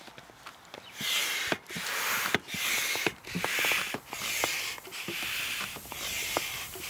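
Hand pump inflating an inflatable kayak: a quick run of whooshes of air, one per pump stroke, with light clicks and knocks from the pump.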